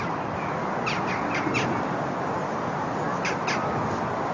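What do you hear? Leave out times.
Birds calling and chirping over a steady background hiss.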